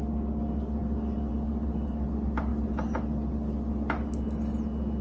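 A steady low hum of room tone, with a few faint light clicks about halfway through.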